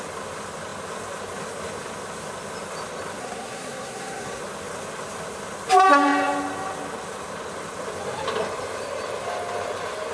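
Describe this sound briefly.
Sound-fitted model of the Fell diesel locomotive 10100 playing its recorded locomotive sounds through its small onboard speaker.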